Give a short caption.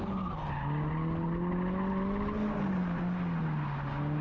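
Toyota GR86's flat-four engine revving up and down again and again, with steady tyre squeal as the car slides through a drift.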